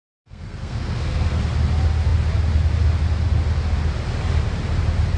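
Moving boat heard from its stern: a steady low engine drone under the rush of the wake and wind on the microphone, fading in about half a second in.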